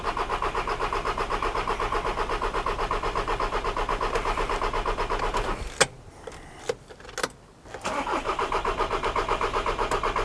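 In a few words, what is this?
car engine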